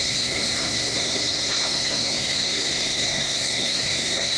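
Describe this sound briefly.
Steady high-pitched insect chorus, a continuous drone.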